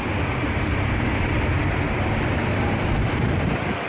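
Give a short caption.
Business jet turbofan engines running at taxi power: a steady rumble with a thin, steady high whine.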